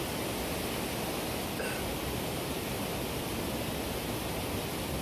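Steady rushing outdoor noise without a clear tone, heaviest in the low end, with a faint short chirp about two seconds in.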